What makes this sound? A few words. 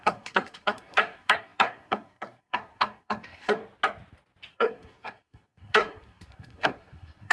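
hammer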